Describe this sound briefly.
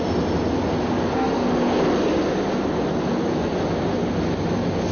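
Passenger train hauled by a diesel locomotive rolling past along a station platform at close range: a loud, steady rumble of wheels on the rails.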